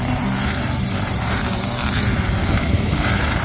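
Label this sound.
brush cutter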